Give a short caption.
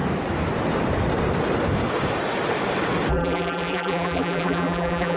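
Small sea waves breaking and washing in, a steady surging wash, with wind gusting on the microphone.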